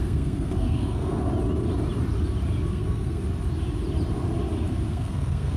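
Outdoor background: a steady low rumble under a constant high-pitched insect drone, with faint chirps recurring every second or so.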